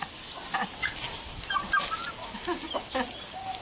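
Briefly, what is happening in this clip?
Chicken clucking in short calls, with sharp little clicks and taps scattered among them.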